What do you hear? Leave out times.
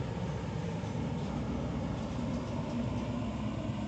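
A Colas Rail HST test train passing at moderate speed, powered by two Class 43 diesel power cars: engine noise and the rumble of the train on the rails.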